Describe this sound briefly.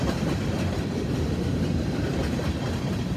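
Freight train of covered hopper cars rolling steadily past: a continuous low rumble of steel wheels on the rails, with scattered clicks as the wheels pass over rail joints.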